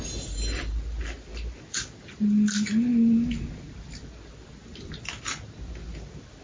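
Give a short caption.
Close-up crunching and chewing of crisp pani puri shells, with sharp crackles as a hollow shell is cracked open with the fingers.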